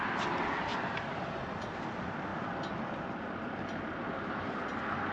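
Steady rushing road noise of passing traffic, swelling near the start and again near the end, with a few faint clicks.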